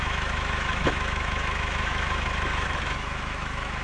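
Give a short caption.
Massey Ferguson tractor's diesel engine idling steadily.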